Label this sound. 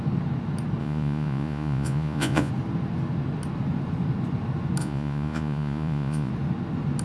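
computer mouse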